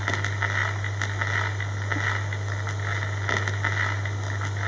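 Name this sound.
room hum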